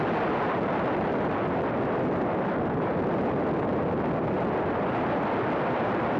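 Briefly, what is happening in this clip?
Race car running at track speed, its engine noise mixed with heavy wind rush on the onboard camera's microphone.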